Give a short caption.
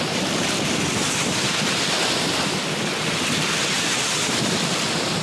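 Wind buffeting the microphone on an open beach.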